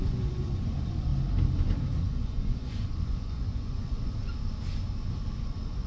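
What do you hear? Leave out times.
Moving public-transport vehicle heard from inside.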